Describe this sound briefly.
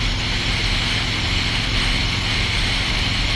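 Motorcycle engine running steadily at cruising speed, heard from the rider's seat, with wind and road noise rushing past. The hiss briefly dips a few times.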